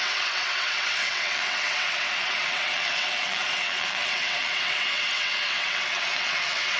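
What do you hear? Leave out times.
Boeing 707 freighter's four jet engines running steadily at taxi power as the aircraft rolls and turns. A loud, continuous whine with a steady hum over rushing noise, with no change in power.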